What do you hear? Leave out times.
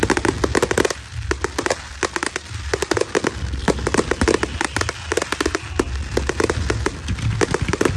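Fireworks display: a few single bangs, a short lull.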